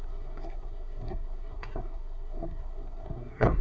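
Inside a car cabin in the rain: the engine running steadily with a low hum and the windscreen wipers sweeping, with a few soft knocks. A loud thump comes near the end.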